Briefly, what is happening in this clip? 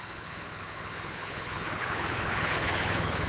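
Small van driving towards the camera.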